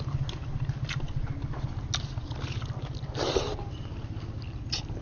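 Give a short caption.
Close-up eating sounds of a man chewing rice and tilapia by hand: scattered small clicks and mouth noises.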